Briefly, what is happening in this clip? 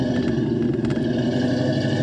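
A 1990 Ford Mustang LX's 5.0-litre V8 with Flowmaster mufflers running at a steady, even pitch while the car cruises along the road.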